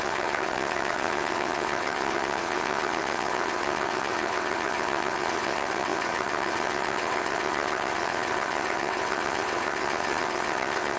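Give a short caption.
1962 Massey Ferguson 35's three-cylinder diesel engine idling steadily while still cold, shortly after a cold start at −14 degrees.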